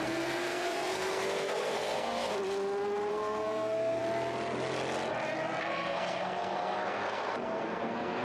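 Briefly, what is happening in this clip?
Endurance race cars, both sports prototypes and GT cars, passing one after another at full racing speed. Their engine notes overlap and repeatedly rise in pitch as they accelerate through the gears.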